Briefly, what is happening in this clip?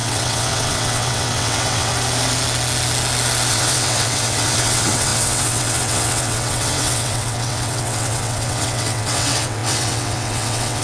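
Steady low hum of a handheld laser cleaning machine.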